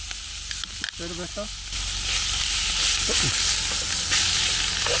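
Meat sizzling on a grill: a steady frying hiss that grows a little louder about two seconds in. A couple of sharp clicks come about a second in.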